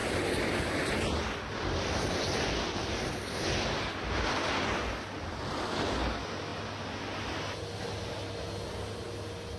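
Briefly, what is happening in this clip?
Numatic Hetty cylinder vacuum cleaner running over powder-strewn carpet.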